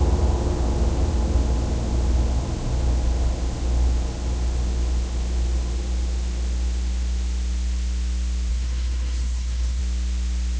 abyss ambience1
Unknown Sound I Made In My Bathroom First Sound I Record Is My Bedroom Roomtone I Use My Kid’s Laptop And I Recorded And Second Sound Is The Dark Ambience I Used My Objects In My Kitchen, Basement And My Attic I Use My Kid’s Laptop Again And I Record 37 Samples And 22 Generates I Really Too Busy To Edit All This Samples And Generates I Exported This Audio And I Uploaded In My Mom’s Cellphone And I’m Done Exporting Too Much Samples
Abyss, Ambience, Ambient, Atmosphere, Bathroom, Bedroom, Dark, Darkness, Drone, Effect, Effects, Home, Horror, Room, Roomtone, Scary, Sound, Tone